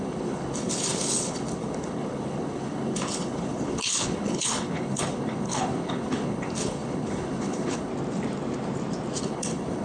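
Popped popcorn crunching and rustling as fingers pick through it in a glass bowl, in scattered sharp crackles, the loudest about four seconds in and again near the end.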